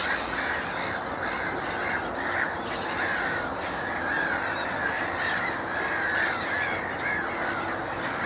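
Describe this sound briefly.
Wild birds calling on and off, with some harsh calls, over a steady hiss of rain.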